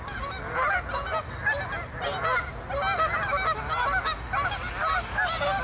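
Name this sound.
goose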